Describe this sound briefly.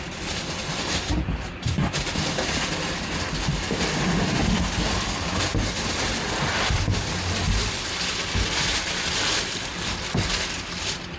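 Cardboard shipping box being handled and opened by hand: flaps pulled back and cardboard scraping and rubbing, with scattered knocks and clicks.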